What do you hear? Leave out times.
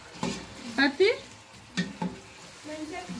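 Wooden spoon stirring chicken pieces in a metal pot, with irregular scrapes and knocks against the pot, over the sizzle of the meat frying.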